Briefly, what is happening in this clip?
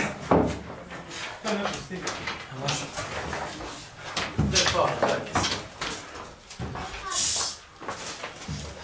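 Scattered, overlapping chatter from several people.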